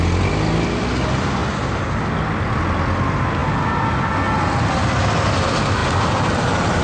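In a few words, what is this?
car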